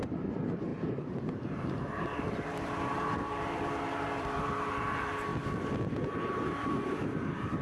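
Powered parachute's engine and propeller droning steadily, clearest for a few seconds in the middle, over gusty wind noise on the microphone.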